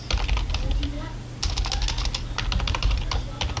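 Typing on a computer keyboard: a short burst of keystrokes, then after a brief pause a longer, rapid run of clicking keys.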